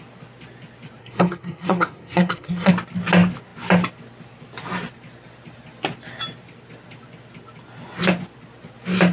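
Large kitchen knife chopping a carrot on a cutting board: sharp knocks, a run of about six chops at two a second starting about a second in, then single chops spaced a second or more apart near the end.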